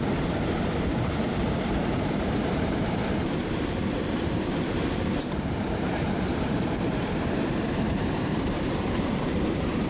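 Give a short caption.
Water pouring over a small concrete spillway and churning white in the pool below, a steady, even rush with no break.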